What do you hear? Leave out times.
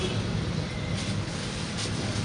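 Passing motor traffic.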